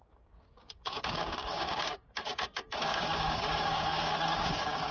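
Fiat 127's 100GL engine being cranked by its new starter motor without catching. The cranking starts about a second in, stutters and stops briefly, then runs on steadily from about three seconds in.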